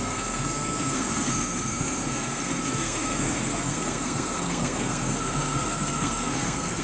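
BMW M52 straight-six engine idling warm on 5W-50 oil, steady, with a steady high whine over the running. The owner dislikes a noise in this engine and blames it on piston skirt slap.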